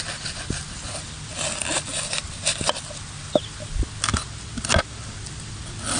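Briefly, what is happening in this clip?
Knife chopping a red onion on a wooden cutting board: crisp crunches as the blade goes through the layers, in irregular bursts, with sharp knocks of the blade on the board.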